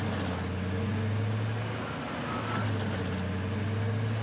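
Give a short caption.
Drum wood chipper driven by a Scania DC16 V8 diesel, running hard while chipping a large log.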